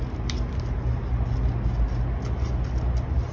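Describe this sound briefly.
Scissors snipping through paper, a few short quiet cuts, over a steady low hum.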